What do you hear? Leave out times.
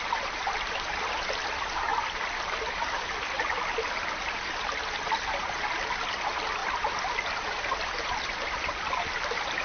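Steady running water of a stream, with small splashes flickering through it.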